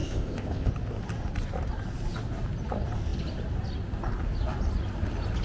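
Footsteps on pavement, irregularly spaced short clicks, over a steady low rumble of street noise.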